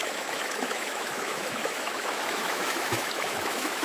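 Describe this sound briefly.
Shallow stream water running steadily and gurgling as it spills over rocks and through a bamboo-slat fish trap set in the current.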